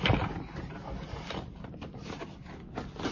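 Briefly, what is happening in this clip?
A cardboard toy box being opened by hand: the flap pulled open and the box scraped and rustled.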